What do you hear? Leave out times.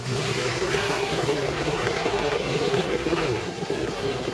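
Loaded open freight wagons rolling past on the rails.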